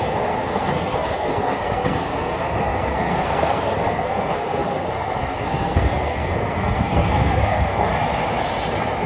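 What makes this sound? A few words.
passenger train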